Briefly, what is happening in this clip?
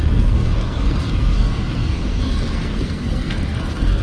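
Steady low rumble of wind on the microphone and tyres rolling on a wet road while riding a bicycle, with birds chirping now and then.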